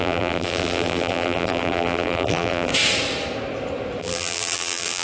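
Compressed air hissing from a locomotive's air brake hoses as they are coupled: a couple of metallic clicks, a short hiss about three seconds in, then a louder hiss about four seconds in that cuts off suddenly. Under it runs the steady hum of the electric locomotive.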